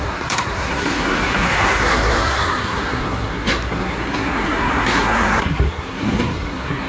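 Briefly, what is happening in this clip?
A skip loader lorry's diesel engine and tyres as it drives past and away round a roundabout, with three sharp clicks along the way.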